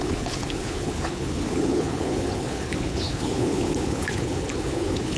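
Hands working through wet mud, with scattered small clicks and soft squelches over a steady low background noise.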